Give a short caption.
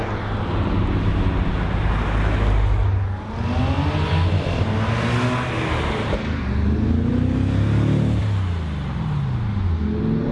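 Audi cars driving past one after another, their engines accelerating. Each car's engine note rises as it pulls up and drops in pitch as it goes by.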